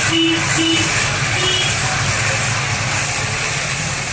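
Vegetables stir-frying in oil in a kadhai, a steady frying noise over a low hum, as they are stirred with a wooden spatula. Three short beeps sound within the first two seconds.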